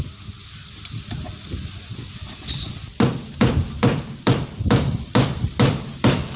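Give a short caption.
Hand hammer knocking on a foundation formwork box.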